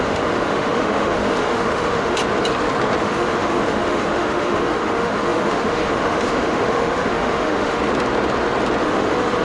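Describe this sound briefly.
A car driving at steady speed, heard from inside the cabin: an even mix of engine and tyre noise. A few brief sharp clicks sound over it.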